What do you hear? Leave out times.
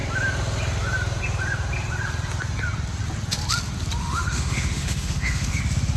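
Small birds calling in forest.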